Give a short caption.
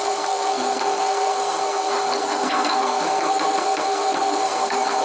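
Metal lathe running with a steady hum while its cutting tool works the surface of a spinning copper pipe. A few sharp ticks from the cut stand out.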